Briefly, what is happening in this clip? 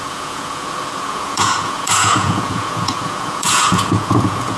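A hammer strikes a brass drift held against the shaft and gear end of a Peugeot/Citroën manual gearbox: a run of sharp, ringing metallic blows.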